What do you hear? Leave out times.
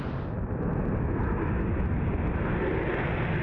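F-16 fighter jet's engine running at full power in afterburner for takeoff, a dense, steady jet noise with deep rumble.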